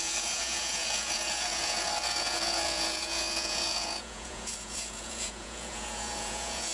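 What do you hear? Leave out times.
Wood lathe running steadily while a parting tool cuts into the spinning wooden chess piece to part off its top. The cutting comes as a hiss in stretches.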